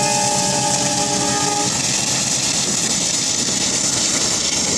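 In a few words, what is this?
train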